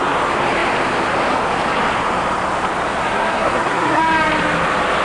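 Street traffic: a car passing close by, then a steady wash of traffic noise, with a faint pitched whine about three and a half to four and a half seconds in.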